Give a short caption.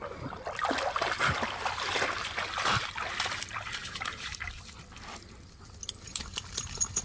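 A wolf wading through a shallow muddy pond: water sloshing and splashing around its legs as it moves through and climbs out onto the bank.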